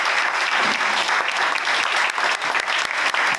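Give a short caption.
Audience applauding steadily: many hands clapping together in a dense, even wash of claps.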